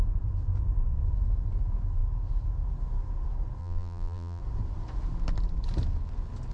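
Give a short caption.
Low, steady rumble of a car's engine and tyres heard from inside the cabin at slow speed, with a faint steady whine over it and a few scattered light clicks.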